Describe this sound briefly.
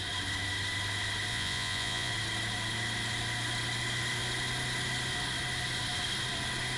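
Formula Ford race car's engine running loud and steady under way, heard from the open cockpit.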